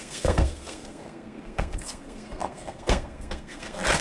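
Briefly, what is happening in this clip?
Trading cards and a cardboard box handled by gloved hands: a few sharp clicks and taps of cards and cardboard on the table.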